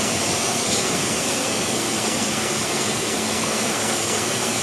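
Freight wagons of a pulp train rolling along the rails, a steady rumble as the tail of the train goes by.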